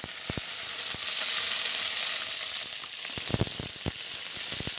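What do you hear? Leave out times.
Cauliflower florets frying in hot mustard oil in an iron kadai: a dense, steady sizzle full of small crackles, with a metal spatula stirring them now and then.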